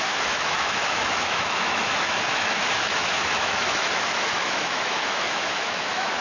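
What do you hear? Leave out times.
Steady rushing of surf and moving water at a river mouth, an even hiss with no breaks.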